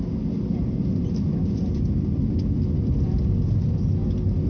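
Jet airliner taxiing, heard inside the cabin: a steady low engine rumble with a constant hum over it.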